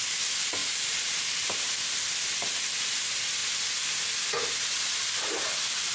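Chopped red onions sizzling in hot oil in a stainless steel pan, with a few light scrapes of a wooden spatula early on and a clack as the spatula is put down about halfway through. Near the end a glass lid clanks onto the pan and the sizzle drops to a quieter, muffled hiss.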